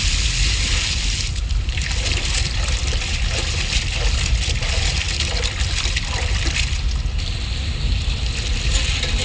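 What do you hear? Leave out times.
Water pouring and splashing over cut fish pieces in a metal bowl as they are washed, with a few short breaks, over a low hum.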